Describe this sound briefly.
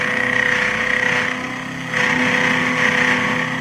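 Home-built mini milling machine driven by an Emco Unimat SL universal brushed motor on its slowest belt speed, an end mill cutting a slot in a thin metal plate. The motor runs with a steady hum under a cutting noise that drops off and comes back several times as the table is fed back and forth. There is a little chatter, which the owner puts down to table adjusting screws that need tightening.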